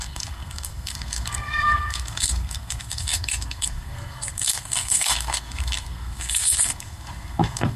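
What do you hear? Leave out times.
Thin plastic wrapping crinkling and tearing as it is peeled off a Samsung smartphone battery, in scattered crackles.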